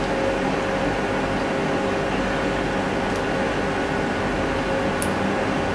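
Steady low hiss with a faint electrical hum, and two faint ticks in the second half.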